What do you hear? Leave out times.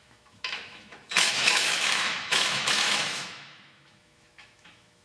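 A cordless power driver runs in short bursts as it backs bolts out of an ATV's front frame.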